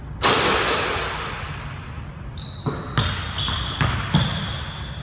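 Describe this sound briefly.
Basketball dribbled on a hardwood gym floor, with irregular bounces and thuds echoing in the large hall, and short high sneaker squeals as the players cut and stop.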